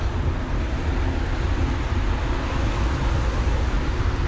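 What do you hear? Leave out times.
Wind rumble on the microphone of a handlebar-mounted camera on a moving bicycle, with road traffic going past alongside.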